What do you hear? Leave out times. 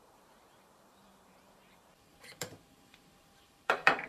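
Plastic handling sounds as the lid and coiled-spring press of a plastic whey-straining container are lifted off.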